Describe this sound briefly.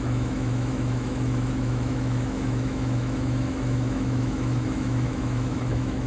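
Wake-surf boat's engine running steadily at surfing speed, a constant low drone over the rushing water of the wake.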